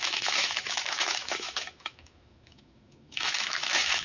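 Small sealed plastic bags of diamond-painting drills crinkling as they are handled and turned over in the hands. The crinkling comes in two spells, with a pause of about a second and a half between them.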